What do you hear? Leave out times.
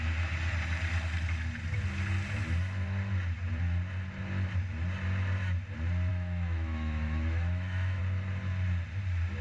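Boat motor running under way, its pitch rising and falling several times with the throttle.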